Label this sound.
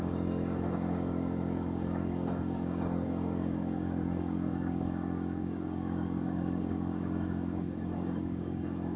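snowmobile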